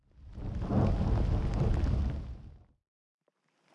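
A single peal of thunder, heavy and low. It builds over the first second, holds for about a second, and dies away by about three seconds in.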